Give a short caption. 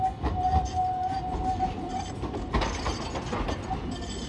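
Articulated low-floor streetcar rolling through a curved junction.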